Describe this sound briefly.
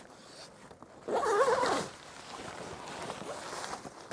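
Zipper on a rooftop tent's travel cover being pulled open.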